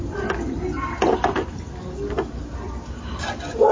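Small brush scrubbing wet, detergent-coated air-conditioner parts: soft wet scrubbing with scattered clicks and drips, and a louder short burst near the end.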